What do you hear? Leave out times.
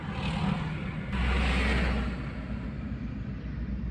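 Car driving along a road, heard from inside the cabin: steady road and engine noise with rushes of passing traffic.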